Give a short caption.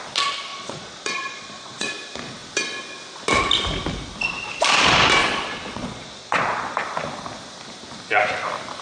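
Badminton racket strokes on a shuttlecock in a large, echoing hall.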